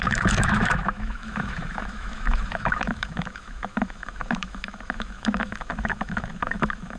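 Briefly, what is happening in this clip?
Muddy storm runoff rushing across the ground and splashing close to the microphone.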